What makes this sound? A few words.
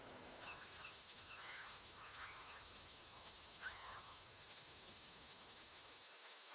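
cicada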